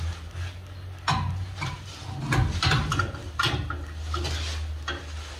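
Hand tools and metal pipe fittings being handled on boiler piping: irregular sharp clicks and knocks, several over a few seconds, over a low steady hum.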